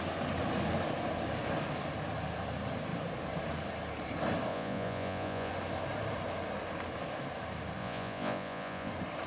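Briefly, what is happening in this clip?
Creek water rushing and splashing as a 1972 Chevy Blazer drives through it, its engine running underneath.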